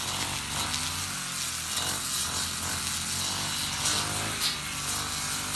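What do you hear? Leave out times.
Honda UMK450T brush cutter with a GX50 four-stroke engine, running on the throttle while its two-tooth blade slashes through tall grass and weeds, with sharp ticks as stems are hit.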